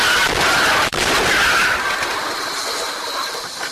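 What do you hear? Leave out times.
Steady road and wind noise inside a car moving at highway speed.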